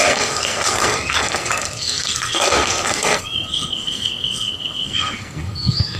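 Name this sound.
frying food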